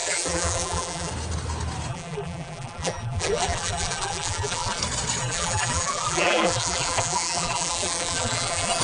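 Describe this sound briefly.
Radio-controlled model car driving on pavement, its motor whining in short bursts that rise and fall in pitch.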